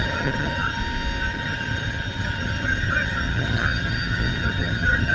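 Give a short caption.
Four-engine turboprop drone of a C-130J in flight, heard from inside the cargo hold: a steady din with several constant tones that do not change, and a few light knocks.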